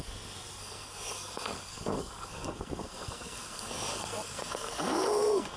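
A snowskate deck scraping and knocking over snow, with several sharp knocks, under wind buffeting the microphone. About five seconds in, a short voice call rises and then falls in pitch.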